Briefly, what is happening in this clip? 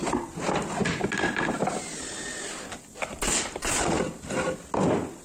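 Pallet-wood boards handled and knocked together on a work surface, with irregular sharp cracks from a nail gun firing into the joints of a wooden frame, and boards scraping as they slide.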